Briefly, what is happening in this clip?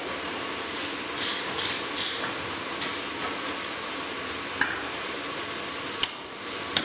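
Hand hammer blows on a hot drift, driving it through a red-hot workpiece to open the hardy hole of a striking anvil.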